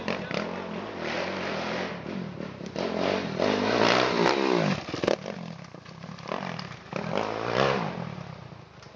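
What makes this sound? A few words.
dirt bike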